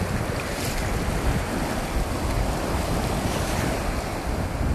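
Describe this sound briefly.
Small sea waves breaking and washing up a sandy shore in a steady surf hiss, with wind buffeting the phone's microphone in a low rumble.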